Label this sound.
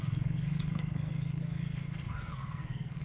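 hum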